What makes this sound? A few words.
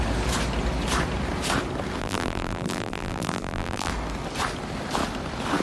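footsteps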